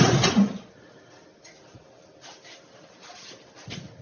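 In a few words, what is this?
engine starter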